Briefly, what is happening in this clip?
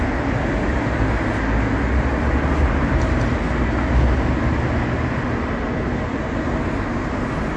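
Steady street traffic noise.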